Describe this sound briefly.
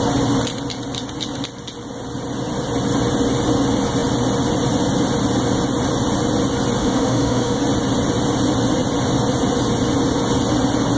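Steady drone of a workshop motor running.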